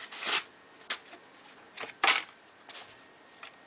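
A cardboard packaging strip scraping and rustling as it is slid off a neoprene iPad sleeve. It comes as about five short scrapes, the loudest a little past the middle.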